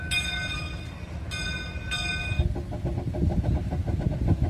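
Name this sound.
steam train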